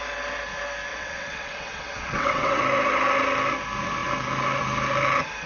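Milling machine spindle running steadily with a drill bit in it. About one and a half seconds in, the bit is fed down into the metal plate and cuts for roughly three seconds, louder and with a short dip partway, then lifts clear, spot-marking a hole rather than drilling through.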